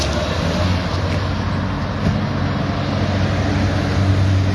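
Car engine running as a car pulls away at low speed, a steady low hum that grows a little louder near the end.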